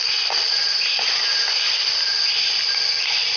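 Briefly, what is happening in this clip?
Steady, high-pitched drone of forest insects.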